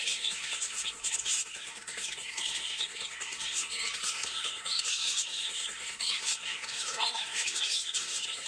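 A large flock of budgerigars chattering: a dense, continuous mass of overlapping high chirps and squeaks, with a brief lower gliding call about seven seconds in.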